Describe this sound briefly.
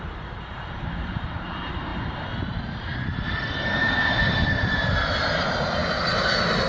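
UPS Boeing 767-300ER freighter's twin GE CF6-80C2 turbofans on landing approach.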